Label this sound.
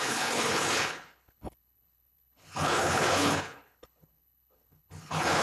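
cordless screwdriver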